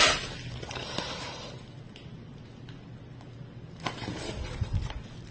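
Clear plastic sleeve around a rolled diamond-painting canvas rustling briefly as it is handled, then mostly quiet, with a few faint rustles and taps of the canvas being handled about three and a half to four and a half seconds in.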